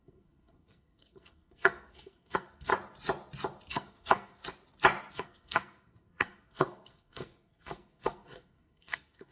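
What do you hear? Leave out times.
Kitchen knife slicing chili peppers on a wooden cutting board.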